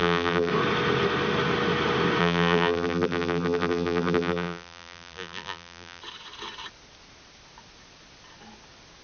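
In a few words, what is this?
power tools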